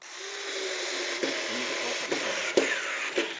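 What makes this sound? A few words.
electric screwdriver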